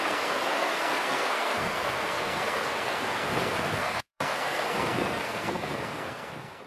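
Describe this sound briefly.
Loud, steady rush of water from a rocky hill burn running fast over boulders.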